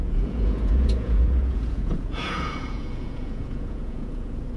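Low rumble of a car idling, heard from inside its cabin. About two and a half seconds in, a swell of tyre and road hiss as a pickup truck towing a fifth-wheel camper trailer crosses close in front, then fades.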